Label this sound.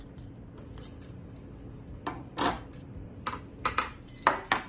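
metal stand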